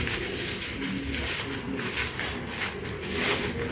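Thin white food wrapper crinkling and rustling as hands peel it off a sandwich and crumple it, with sharper crackles at the very start and near the end.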